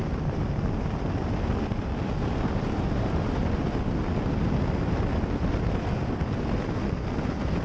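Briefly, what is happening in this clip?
Pure stock race car's engine running hard at racing speed, heard on board along with wind and road noise.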